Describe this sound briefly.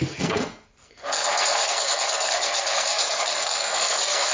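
Dry dog kibble rattling in a stainless steel bowl.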